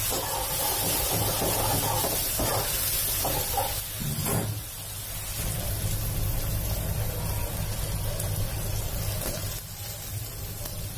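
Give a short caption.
Chicken frying in oil in a metal wok, a steady sizzle.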